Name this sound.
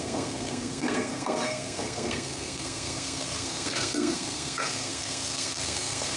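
frying food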